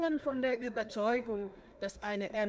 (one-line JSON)
{"title": "Echos unter der Weltkuppel 03 Westfront", "date": "2009-11-01 14:09:00", "latitude": "53.56", "longitude": "9.99", "altitude": "14", "timezone": "Europe/Berlin"}